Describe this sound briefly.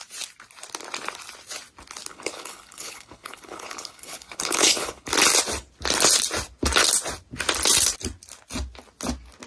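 White slime mixed with small foam beads being poked, squeezed and stretched by hand, giving irregular crackling and crunching.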